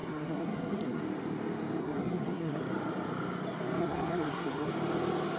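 Steady outdoor background noise with a few faint, short, high chirps near the middle.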